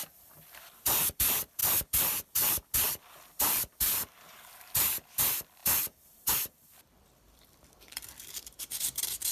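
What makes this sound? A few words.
spray gun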